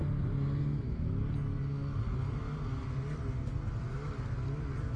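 Two-stroke snowmobile engine, a 2023 Polaris 850 Switchback Assault, running steadily with its pitch wavering slightly.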